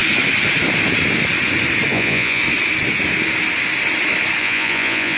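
Circular-blade round-log table sawmill ripping a log lengthwise: a loud, steady saw noise with a strong high-pitched hiss as the blade cuts through the wood.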